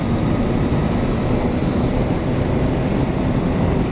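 Yamaha MT-09 SP's 890 cc three-cylinder engine running steadily under way, with no change in revs. Its note is mixed with wind rushing over the microphone.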